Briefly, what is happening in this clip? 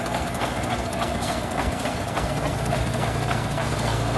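Diesel engines idling with a rapid, even clatter: the single-cylinder engine of a three-wheeled công nông farm truck and a grab crane loading it with crushed stone.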